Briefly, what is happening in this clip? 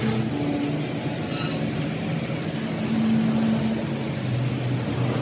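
A motor vehicle engine running in the background, its pitch rising and falling.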